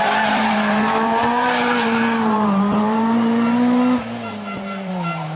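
Ford Escort Mk2 rally car's engine running at high revs, held nearly steady with slight rises and dips. About four seconds in it gets quieter and the engine note falls.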